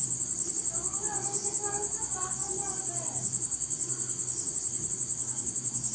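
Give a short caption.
A high-pitched insect trill, like a cricket's, in rapid, even pulses.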